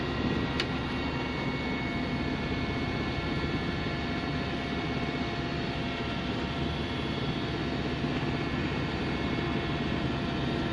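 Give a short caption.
Helicopter in level flight, heard from inside the cabin: a steady engine and rotor drone with several constant tones over an even noise.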